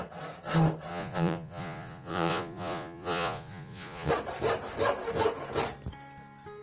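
Hand back saw crosscutting a wooden board, with a rasping stroke about every second that quickens to two or three a second near the end. The sawing stops about five and a half seconds in.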